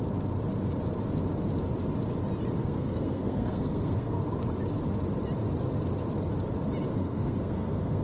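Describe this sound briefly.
Steady, even cabin noise of a jet airliner descending, heard from a window seat: engine and rushing-air noise with a faint steady hum running through it.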